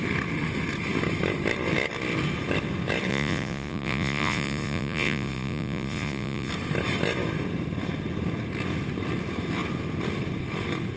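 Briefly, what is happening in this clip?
Engines of a pack of race quads idling and blipping together, the nearest being a Suzuki LT-R450's 450cc single-cylinder four-stroke.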